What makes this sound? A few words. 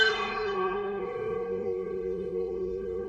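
church bell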